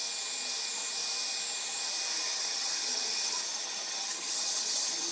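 Small electric heat gun blowing hot air, a steady airy hiss, shrinking heat-shrink tubing over soldered wire joints.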